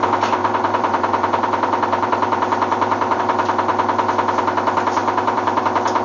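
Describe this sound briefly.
LG F1222TD direct-drive washing machine running: a steady motor whine with a fast, even pulsing.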